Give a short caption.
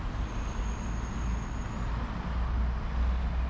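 Steady road traffic noise from passing cars and buses, a low continuous rumble, with a faint high-pitched whine that comes and goes.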